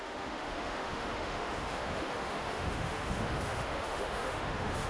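Shallow river water rushing and splashing over rocks, a steady noisy rush.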